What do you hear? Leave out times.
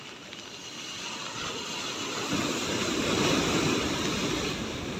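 Heavy ocean surf: a wave rolls in and breaks against concrete breakwater blocks.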